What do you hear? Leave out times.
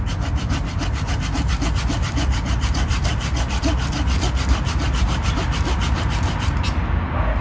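Hand saw cutting a V-notch into a wooden pole in quick, steady back-and-forth strokes.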